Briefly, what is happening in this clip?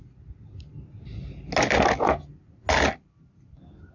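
Brass hex nuts clinking against each other and against the bowl as they are handled: scattered sharp metallic clinks with a bright ring.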